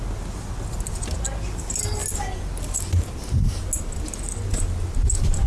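A small ring of metal house keys jangling now and then in the hand, in short clinks, with a few dull thumps in between.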